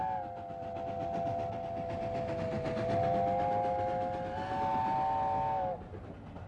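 Steam locomotive Sir Nigel Gresley, an LNER A4 Pacific, sounding its chime whistle in one long chord of about six seconds. The chord sags slightly in pitch midway, rises again and cuts off suddenly, leaving the steady sound of the train running.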